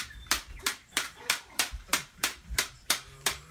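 Plastic toy lightsabers clacking together in quick, even strikes, about three a second.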